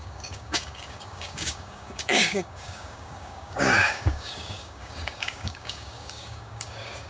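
A person's short, loud pained vocal outbursts, one about two seconds in and a smaller one about three and a half seconds in, each falling in pitch, with a few faint clicks between: the distress of someone suffering the burn of a 13-million-Scoville chocolate bar.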